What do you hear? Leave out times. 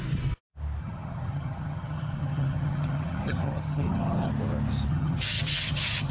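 Paint spray gun triggered in short hissing bursts: a quick run of them.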